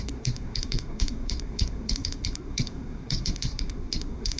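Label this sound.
keyboard switch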